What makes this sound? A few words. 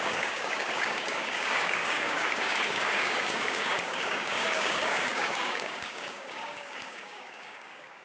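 applause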